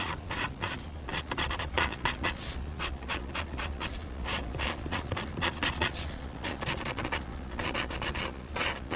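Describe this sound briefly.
Paper tortillon (blending stump) rubbing pencil graphite into shading on a paper drawing tile, in many quick, short strokes.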